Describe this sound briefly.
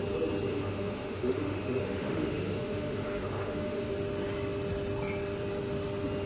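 Underground railway platform ambience: a steady droning hum with faint distant voices in the background.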